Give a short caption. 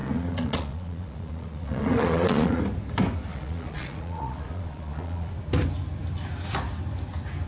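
A few knocks and clunks, like doors or fittings being handled, over a steady low hum.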